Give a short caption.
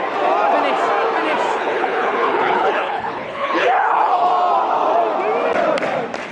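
Football crowd in the stands shouting and groaning together, many voices at once.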